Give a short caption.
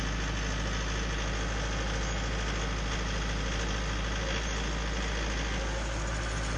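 Tractor engine driving a Jinma 8-inch PTO wood chipper, running steadily.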